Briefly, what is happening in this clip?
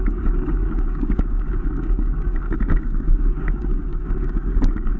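Mountain bike descending a rough dirt trail, heard from an onboard camera: a steady low rumble of tyres and rushing air with frequent sharp knocks and rattles as the bike hits bumps.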